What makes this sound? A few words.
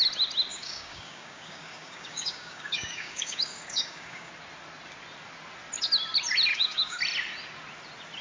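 songbird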